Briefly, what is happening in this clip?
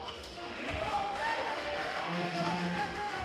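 Basketball game sounds in a gym: a ball bouncing on the hardwood court amid players' and spectators' voices.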